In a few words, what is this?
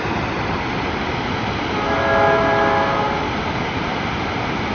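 train horn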